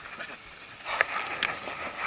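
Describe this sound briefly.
Rustling and clattering of gear being handled on a bass boat's deck.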